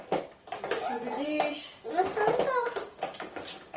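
Mostly a young child talking, with a few light clicks and scrapes of spoons stirring glue slime in plastic tubs.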